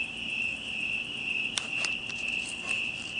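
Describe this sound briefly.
Crickets chirping in a steady, fast pulse.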